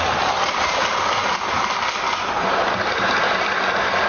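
A model train running on the layout track close to the microphone: a steady, loud rattle of wheels on rails with the motor's whir, dulling a little about halfway through as it moves on.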